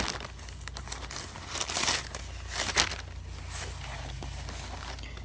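Glove packaging crinkling and rustling as it is handled and pulled at, in a few short bursts, over a steady low hum.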